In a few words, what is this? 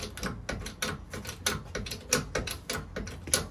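hand tool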